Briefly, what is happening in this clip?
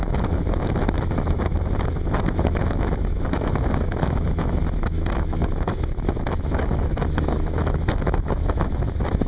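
Motorcycle engine running under way, heard through heavy wind buffeting on a bike-mounted camera's microphone.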